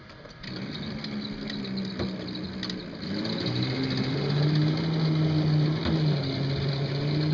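Homemade battery-electric bulldozer's drive motor humming with a high whine as it pushes a blade-load of dirt, starting about half a second in. Its pitch drops and it grows louder about three and a half seconds in as the load builds.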